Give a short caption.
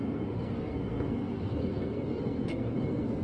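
Steady low outdoor background rumble.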